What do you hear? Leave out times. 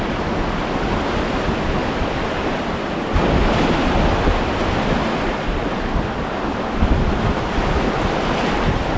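Strong wind buffeting the microphone.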